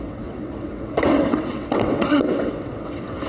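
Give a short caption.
Tennis ball struck with rackets in a rally on a clay court: a series of sharp hits, the first.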